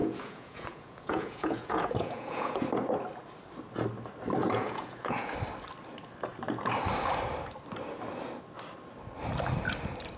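Clunks, knocks and scrapes of a heavy bench vise's parts being handled on a countertop and lowered into a plastic bucket of degreaser solution. Near the end comes the rattle of the bucket's lid being worked onto the rim.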